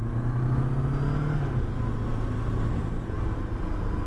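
Macbor Montana XR5's parallel-twin engine running under way at low speed, its note dropping in pitch a little under two seconds in as the revs fall.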